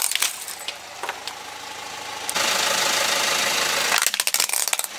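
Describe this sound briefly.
Hard plastic toy vehicles cracking and snapping under a car tyre, in three short bursts of sharp cracks. A car engine runs at low revs between the bursts.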